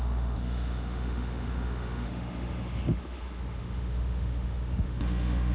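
Steady low hum of an idling truck engine, with one short knock about three seconds in.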